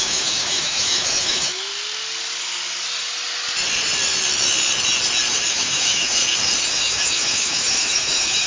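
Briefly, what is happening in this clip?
A 4-1/2-inch electric angle grinder grinding the cutting edge of a steel lawnmower blade to sharpen it: the motor's steady whine with two long passes of loud, harsh grinding, and the motor running free in between.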